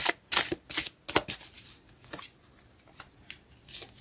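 A tarot deck being shuffled by hand: short papery rasps of cards sliding against each other, several in quick succession in the first second and a half, then sparser ones.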